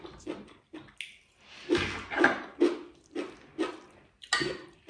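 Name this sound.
chewing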